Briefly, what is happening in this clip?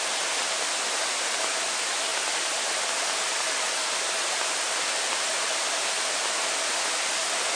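Steady hiss heard by a camera lying underwater in a swimming pool, with a faint steady hum running through it.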